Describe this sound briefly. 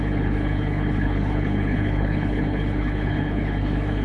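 Aquarium pump running with a steady electric hum, over a constant hiss of bubbling water.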